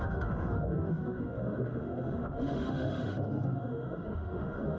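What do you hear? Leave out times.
Underwater sound picked up by a diving camera: a steady low rumble and gurgle of water.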